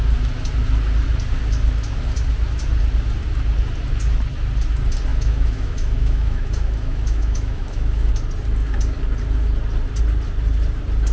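Light rain: scattered drops ticking irregularly, a few each second, over a soft hiss, with a steady low rumble underneath.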